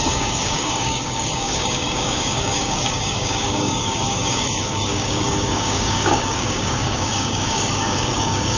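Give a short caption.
Ultrasonic cleaning bath and small water-circulation pump running together: a steady high hiss with a low hum beneath it.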